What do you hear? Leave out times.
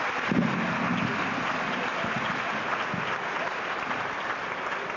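Audience applauding, starting at once, holding steady.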